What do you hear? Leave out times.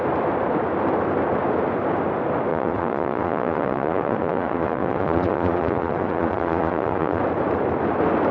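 Loud, steady wind rush buffeting the camera's microphone as a bicycle descends at close to 40 mph.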